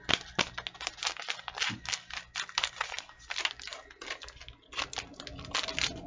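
Crinkling and rustling of a plastic MRE drink-powder pouch as it is handled and torn open, a fast irregular run of small crackles.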